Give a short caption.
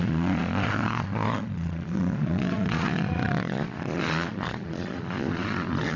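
Racing ATV engines running hard, their pitch rising and falling again and again as the quads accelerate, shift and back off, with more than one engine heard at once.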